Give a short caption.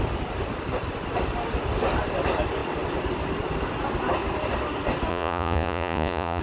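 Train moving on the rails: a low rumble.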